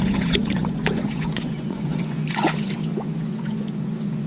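Steady low hum of a bow-mounted electric trolling motor, with scattered light clicks and a brief rustle about two and a half seconds in.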